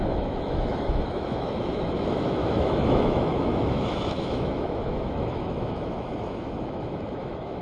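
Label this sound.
ocean waves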